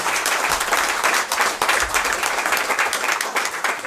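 Audience applauding: many people clapping.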